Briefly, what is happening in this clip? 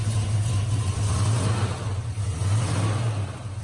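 V8 engine of a 1972 Dodge Challenger running just after a cold start.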